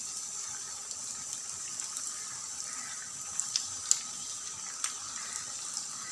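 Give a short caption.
Potato rings deep-frying in a pan of hot oil: a steady sizzle, with a few sharp ticks as they are turned with a spatula.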